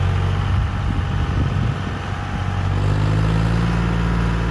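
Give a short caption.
John Deere 5042 D tractor's three-cylinder diesel engine running under load while pulling a fully loaded soil trolley.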